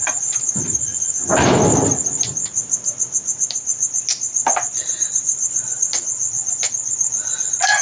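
Crickets chirping steadily, with sharp snaps of vegetable fern (pako) stems broken by hand over a metal tray and a short rustle of the greens about one and a half seconds in. Near the end a rooster starts crowing.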